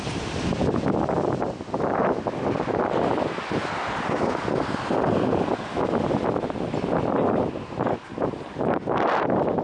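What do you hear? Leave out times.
Wind blowing across the microphone over a steady rush of ocean surf.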